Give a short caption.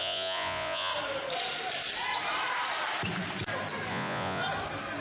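Live basketball game in a large hall: many spectators talking and calling out, with a ball being dribbled on the court.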